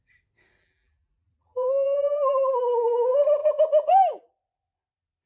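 A woman's voice giving a long, high wordless note of delight, held for about two and a half seconds and ending in a quick warble before it cuts off.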